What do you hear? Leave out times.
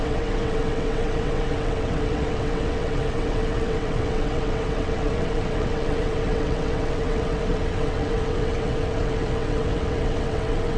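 Steady machine drone, an even rushing noise with one constant mid-pitched hum in it, unchanging in level.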